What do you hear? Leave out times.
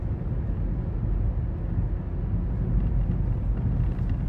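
A car driving, heard from inside the cabin: a steady low rumble of road and engine noise.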